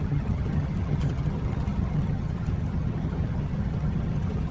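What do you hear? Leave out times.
Steady road and engine noise inside a moving car's cabin.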